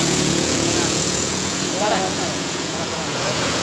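Small motorcycle and scooter engines running on a road with passing traffic noise, loudest near the start as one passes close and easing off afterwards.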